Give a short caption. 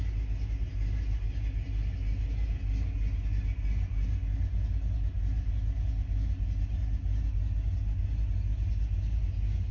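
The 1984 Ford F150's 302 small-block V8 idling steadily, with a deep, even low hum.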